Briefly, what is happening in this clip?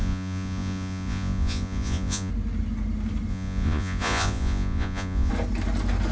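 A steady low mechanical hum.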